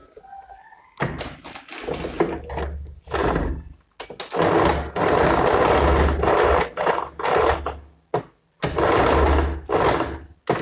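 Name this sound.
sewing machine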